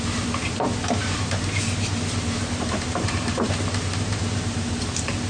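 A few faint clicks and taps of small cosmetic items, such as a setting-spray bottle, being handled, the sharpest about half a second in, over a low steady hum.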